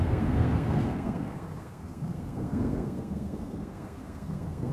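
Rolling thunder with rain: a loud low rumble that comes in at the start, eases off after a second or two and swells again a little, over a steady hiss of rain.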